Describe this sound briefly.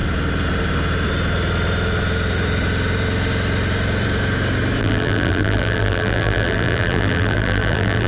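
Cruiser motorcycle's engine running steadily at road speed, heard from a helmet-mounted GoPro together with a steady rush of wind noise.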